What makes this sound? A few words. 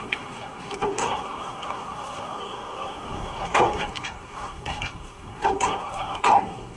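bungee equipment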